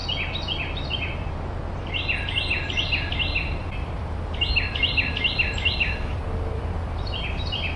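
A small songbird singing: four phrases, each a quick run of about five repeated high notes, with short pauses between them.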